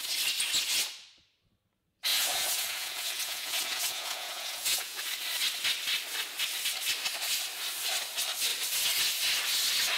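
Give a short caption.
Compressed-air blow gun blasting sawdust and debris out of a chainsaw with its cover off.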